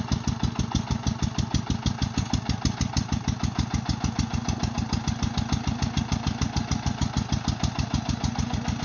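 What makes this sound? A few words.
tractor engine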